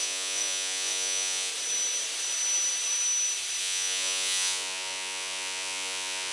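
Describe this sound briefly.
Gamma Swing Digit CNC double-head cut-off saw running on automatic, its carbide-tipped blades spinning with a steady high whine over a loud hiss.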